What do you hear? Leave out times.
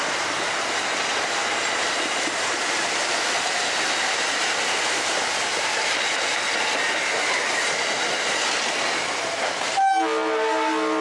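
Metro-North commuter trains running through the station, a steady rumble of wheels on rail.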